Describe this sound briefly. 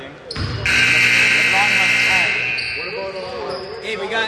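Basketball bouncing on a hardwood gym floor among echoing players' voices.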